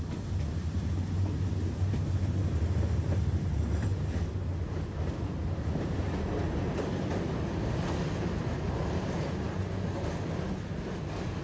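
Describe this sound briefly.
Vietnam Railways passenger train running along the track, heard from aboard: a steady rumble of wheels on rail with clicking over the rail joints.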